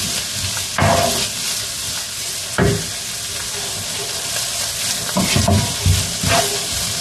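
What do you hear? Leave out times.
Shredded chicken sautéing in a frying pan: a steady sizzle, with frequent irregular knocks and scrapes of a wooden spatula stirring against the pan.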